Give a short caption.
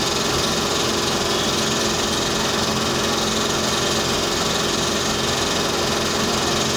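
Dental equipment running continuously with a steady mechanical whir: several fixed tones over a hiss, unchanging in level.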